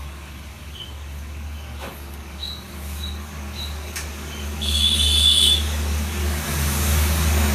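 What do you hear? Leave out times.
Puris deep-frying in a kadai of hot oil.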